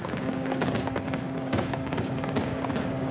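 Fireworks display: aerial shells bursting in a rapid, continuous barrage of bangs and crackles.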